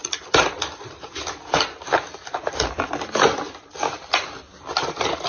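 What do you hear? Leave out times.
Plastic packaging crinkling and rustling as hands dig through a cardboard box of toy pieces, with many small sharp clicks and knocks.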